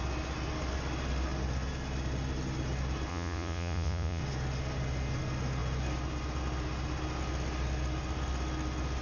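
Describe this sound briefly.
Ursus tractor engine running steadily under load, heard from inside the cab, as the tractor pulls a cultivator across a field. The low engine hum holds an even pitch and level.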